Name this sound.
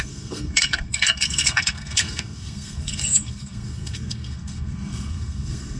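metal plate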